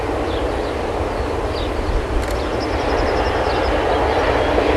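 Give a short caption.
Diesel freight locomotive approaching in the distance.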